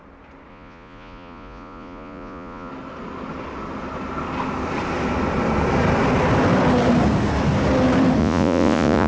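Diesel passenger multiple-unit train approaching head-on, growing steadily louder with a steady engine hum over wheel and rail noise. It breaks off abruptly near the end.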